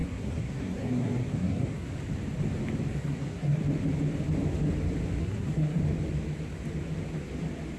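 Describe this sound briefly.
Thunderstorm: steady rain falling.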